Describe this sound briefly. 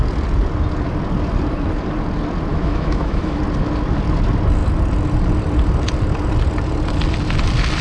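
Wind buffeting the microphone while riding a bicycle, with a steady hum underneath.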